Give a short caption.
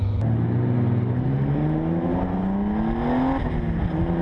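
Drift car engine heard onboard: a low idling rumble.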